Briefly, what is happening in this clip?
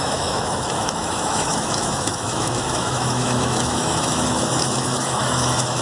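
Steady rushing and splashing of water from a garden hose running through a small model water wheel's chute and over the wheel.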